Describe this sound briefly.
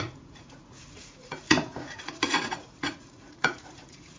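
A plastic knife cutting through a set fruit paste on a plate lined with cling film.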